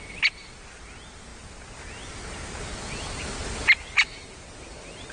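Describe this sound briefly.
Outdoor forest sound through a nest-camera microphone.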